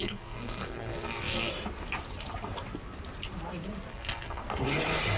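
Eating sounds: wet mouth clicks and smacks of people chewing rice and dal eaten by hand, with fingers squishing the rice on the plate.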